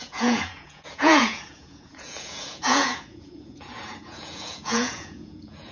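A man gasping four times, short breathy gasps each with a brief falling voiced edge, from the burn of very spicy hot chicken in his mouth and throat.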